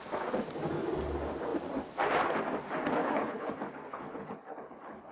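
Thunder in a heavy rainstorm: a rumble builds about half a second in, breaks into its loudest crack around the middle, then rolls away over steady rain.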